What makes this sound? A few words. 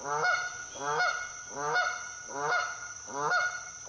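goose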